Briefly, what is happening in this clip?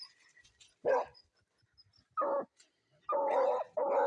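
Hunting dogs barking and yelping in quick succession at a burrow, baying at a paca holed up inside.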